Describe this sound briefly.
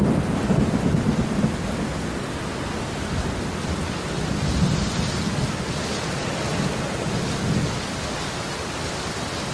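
Steady rain falling through a thunderstorm, with thunder rumbling.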